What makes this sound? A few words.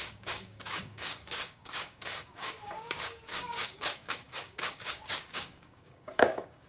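sieve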